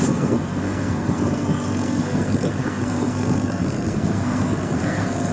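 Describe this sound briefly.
Motor vehicle engine running steadily with road and traffic noise, heard from inside the moving vehicle, with a low, even hum throughout and a few light rattles.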